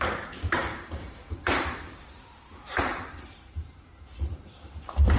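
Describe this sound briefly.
Table tennis ball clicking off bats and the table in short rallies: sharp single hits at uneven gaps.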